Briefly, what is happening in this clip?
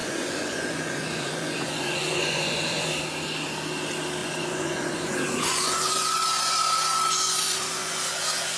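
Simplicity 7350 upright vacuum's 12-amp two-stage motor running in tool mode, with suction drawn through the hose. A steady motor hum sits under a rush of air that changes in strength and tone several times.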